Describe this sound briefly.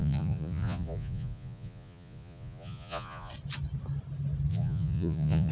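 Biting and chewing a chocolate biscuit: soft wet mouth sounds.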